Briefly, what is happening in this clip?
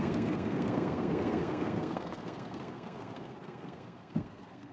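Water spray and rotating brushes of a PDQ Tandem Surfline automatic car wash washing over the car, heard from inside the cabin like heavy rain on the body.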